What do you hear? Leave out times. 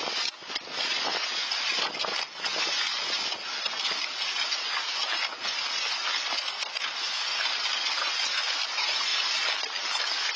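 Hailstorm: hailstones pelting down in a dense, steady hiss packed with countless sharp clicking impacts, heard through a Nest security camera's microphone.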